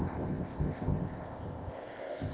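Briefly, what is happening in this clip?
Wren 80i gas turbine of a radio-controlled jet boat running at part throttle: a high turbine whine over a loud, steady rush of exhaust.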